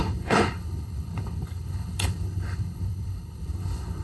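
A single sharp plastic click about half a second in as a mains plug is pulled out of a power strip, followed by a few faint ticks of handling.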